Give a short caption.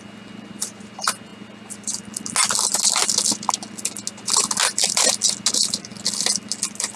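Small product package being torn open and crinkled by hand.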